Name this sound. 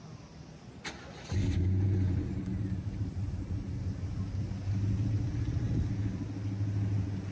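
car engine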